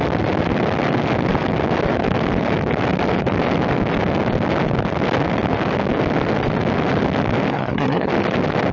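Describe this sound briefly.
Steady wind rush over the microphone of a motorcycle at cruising speed, with the running of the Royal Enfield Meteor 350's single-cylinder engine underneath.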